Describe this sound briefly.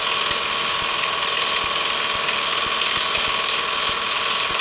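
Film projector running: a steady whir with a fast, even mechanical clatter.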